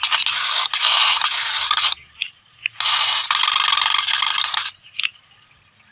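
Two bursts of crackling, scraping noise, each about two seconds long, with a short crackle just after.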